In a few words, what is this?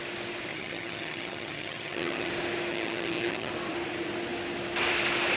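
pool waterfall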